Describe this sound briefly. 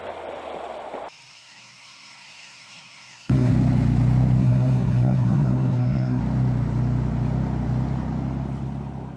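A 4x4 wading through a shallow river ford.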